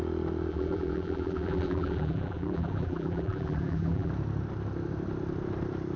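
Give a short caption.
Motorcycle engine heard from the rider's seat, pulling away and easing off through several gear changes. The pitch climbs in steady pulls.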